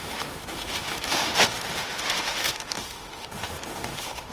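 Plastic bag wrapped around a crankshaft crinkling and rustling as the bagged crank is handled and lowered into a cardboard box, busiest over the first couple of seconds and fainter after.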